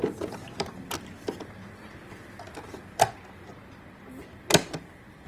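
Plastic clicks and clunks of a portable CD boombox being handled as its lid is opened: a rattly run of clicks at the start, then a few single sharp clicks, the loudest two in the second half.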